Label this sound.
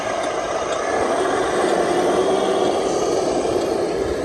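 RC truck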